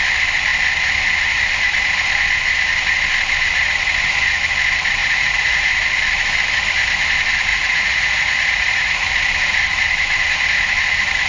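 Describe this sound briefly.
Cessna Cardinal's four-cylinder piston engine and propeller droning steadily in cruise flight, mixed with rushing airflow noise, with a strong, even high-pitched hum that never changes.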